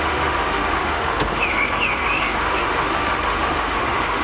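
Steady running of a tractor engine sound with a fast, even chug, at a constant level throughout. A few short birdlike chirps are heard about one and a half seconds in.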